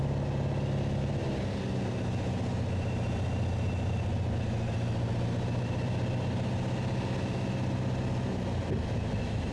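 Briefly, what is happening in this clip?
Piper Arrow's single piston engine and propeller droning steadily inside the cabin on the landing approach, with air noise.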